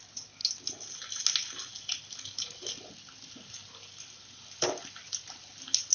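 Stuffed bitter gourds sizzling in hot oil in a shallow frying pan, with irregular crackles as more gourds are laid in one by one. A soft knock about four and a half seconds in as a gourd goes down into the pan.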